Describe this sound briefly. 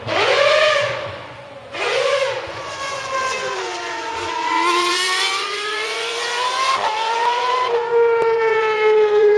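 2013 Formula 1 cars' 2.4-litre V8 engines running at high revs as they pass one after another: notes climbing through quick upshifts, pitch falling away as each car goes by, and long steady high notes held at constant revs.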